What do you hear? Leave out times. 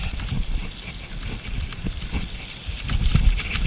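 Specialized Demo 7 downhill mountain bike ridden fast down a rocky gravel singletrack, heard from a camera on the bike: tyres crunching over stones, the chain and frame rattling on the bumps, and wind rumbling on the microphone, with a couple of heavier jolts.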